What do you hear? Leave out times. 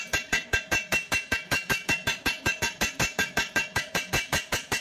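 Wire brush scrubbing slag off a fresh stick weld on steel tube.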